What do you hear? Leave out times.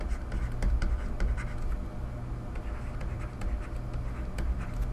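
Stylus writing on a tablet: a run of short scratching strokes and taps as a word is handwritten, over a steady low hum.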